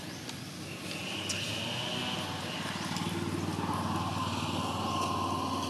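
Outdoor background: a steady low hum, with a high buzzing sound that swells and fades twice, about a second each time.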